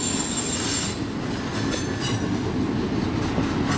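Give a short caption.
Double-stack intermodal well cars of a freight train rolling past close by, a steady loud noise of steel wheels on rail.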